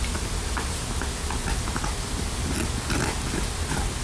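Belgian Malinois gnawing on a meaty bone: faint, scattered crunches and clicks of teeth on bone, a little stronger about three seconds in.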